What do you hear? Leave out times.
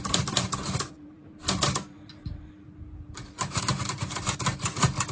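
Olivetti Lettera 25 manual portable typewriter being typed on.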